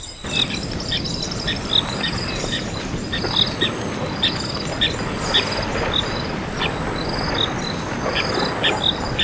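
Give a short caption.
Insects, cricket-like, chirping in a steady rhythm of short high calls.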